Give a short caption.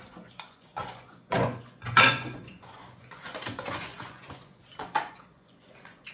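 Plates and cutlery clattering and knocking on and off as babies eat, in short irregular bursts with quieter gaps.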